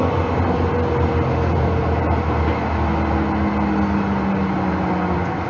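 Cab noise of a 1977 Düwag B100S light-rail car: its 750 V DC traction motors and running gear give a steady low hum, with a few held whining tones that come and go. It gets gradually quieter toward the end.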